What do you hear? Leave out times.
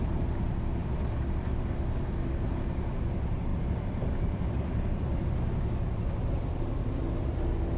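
Steady engine and road noise inside a truck's cab at highway speed.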